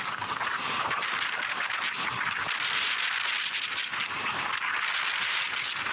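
Moving passenger train heard from beside the coach: steady running noise of the wheels on the rails mixed with wind rushing over the microphone, swelling a little about halfway through.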